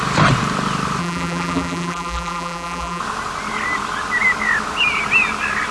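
A roe deer barking: two loud calls, one at the start and one under a second later, ending a series. Birds chirp faintly near the end.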